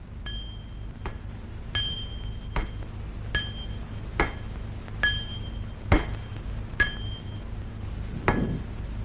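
Light metallic strikes, about one every 0.8 s, many with a short high ring after them, like metal being tapped.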